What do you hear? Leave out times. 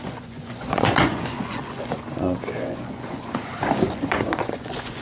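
Handling noise as a bunch of truck keys and other items are picked up and moved about on a desk.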